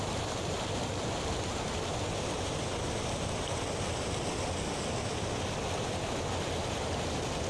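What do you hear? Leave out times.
Steady rushing of creek water pouring over a low concrete weir spillway close by, an even unbroken roar of white water.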